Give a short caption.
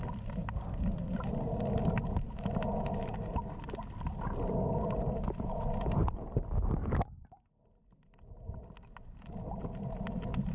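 Muffled underwater rumble and water noise picked up by an action camera in its waterproof housing as a diver swims over the reef.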